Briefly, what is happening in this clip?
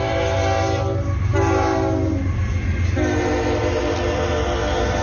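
Florida East Coast Railway diesel freight locomotives passing while sounding their air horn, a steady chord in several blasts: long, short, long.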